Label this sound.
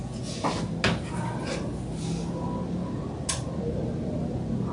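scissors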